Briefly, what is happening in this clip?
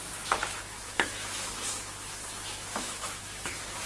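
A spatula stirring thick chicken curry and mashed tapioca in a nonstick pan, knocking lightly against the pan several times. Under it are a faint sizzle and a low steady hum.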